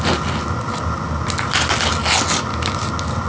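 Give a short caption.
Thin plastic inner seal being peeled off the top of a frozen ice cream pint, crinkling and crackling in short rustles.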